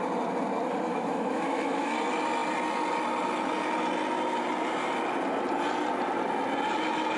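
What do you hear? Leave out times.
G scale model trains running on a layout: a steady rolling rumble of wheels on track, with faint drawn-out tones coming and going.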